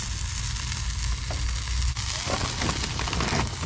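Chicken sizzling over a charcoal grill, a steady hiss with fine crackles as juices drip onto the hot coals. One sharp click comes near the end.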